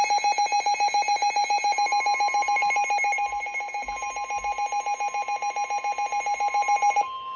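A weather radio's built-in alert alarm beeping rapidly and evenly, signalling an incoming warning. About seven seconds in it cuts off and the steady NOAA Weather Radio warning alarm tone takes over.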